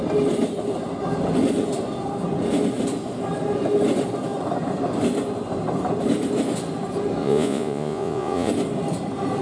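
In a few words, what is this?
train horn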